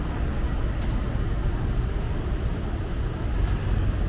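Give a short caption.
Steady low rumble of city street traffic, with a few faint clicks scattered through it.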